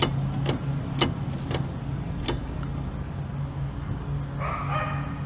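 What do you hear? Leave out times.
Dodge Dakota windshield wipers running to test a freshly replaced wiper linkage bushing.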